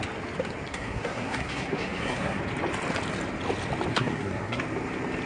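Wind buffeting the microphone over water lapping, with a few faint clicks.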